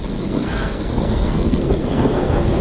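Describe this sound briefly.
Wind rushing over the microphone and the rumble of fat bike tyres on the trail at speed.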